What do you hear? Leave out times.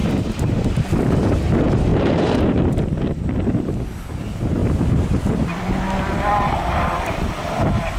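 Rally car engine revving hard through the gears.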